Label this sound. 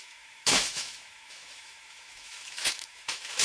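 toilet paper packs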